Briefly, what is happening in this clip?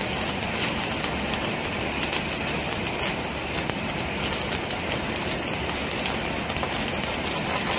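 Stick (shielded metal arc) welding: the arc crackles and sizzles steadily, without a break, as the electrode burns along a vertical seam in steel plate.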